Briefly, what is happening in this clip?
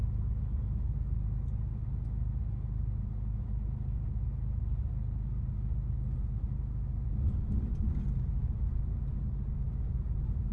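Steady low drone of engine and road noise heard from inside a moving vehicle's cab.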